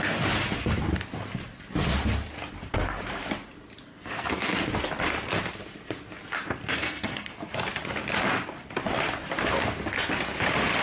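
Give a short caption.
Packaging being handled.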